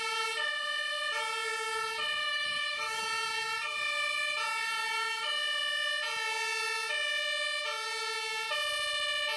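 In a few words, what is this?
siren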